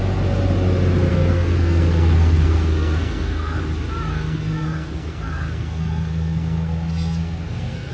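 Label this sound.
road traffic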